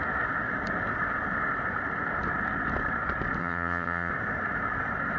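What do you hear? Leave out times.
Backyard ride-on miniature train running along its track.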